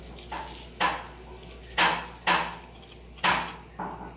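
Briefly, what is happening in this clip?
Dry, crumbly sand-and-cement clumps being broken apart by hand: a series of sharp cracks and thuds.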